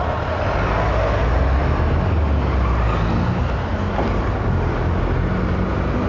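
Honda motorcycle engine running as the bike picks up speed at low speed, heard under a steady rumble of wind on the camera microphone and tyre noise on wet asphalt.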